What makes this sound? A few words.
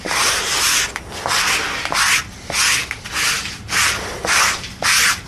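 rubbing pad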